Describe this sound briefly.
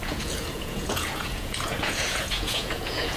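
Fingers mashing and mixing rice with egg and potato on a metal plate: soft wet squishing with scattered small clicks.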